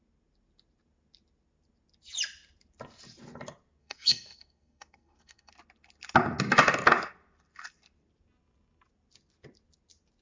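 Kapton tape being pulled off its roll and torn, in several crackling rips. The longest and loudest comes about six and a half seconds in, followed by faint ticks and taps.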